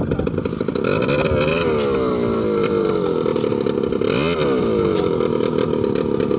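Small quad bike engine idling, revved up twice, about a second in and again about four seconds in, each time rising in pitch and falling back.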